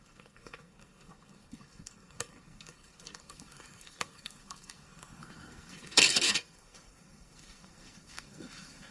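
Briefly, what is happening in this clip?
Camp cooking sounds: a utensil stirring and knocking against a pot or pan.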